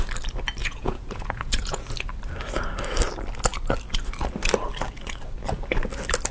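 Close-miked eating of boiled crayfish: shells cracking and crackling as they are pulled apart by hand, with chewing between. Irregular crackles come in quick clusters.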